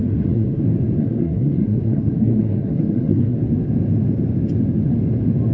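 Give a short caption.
Steady cabin rumble of a Boeing 737-800 in flight: its CFM56-7B turbofans and the airflow over the fuselage heard from inside the cabin, an even low noise with a few faint clicks.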